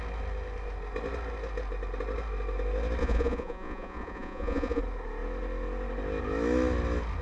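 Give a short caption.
Dirt bike engine running under way, its pitch swinging up and down several times as the throttle is opened and closed, with one sharp rev standing out over a constant low rumble.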